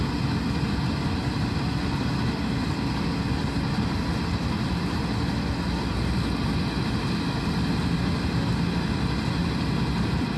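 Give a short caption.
Claas Crop Tiger 40 combine harvester running steadily while cutting rice: its engine and header machinery working together.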